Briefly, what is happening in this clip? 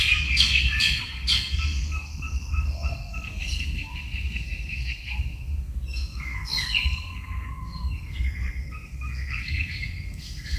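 Wild birds chirping and calling in repeated short phrases.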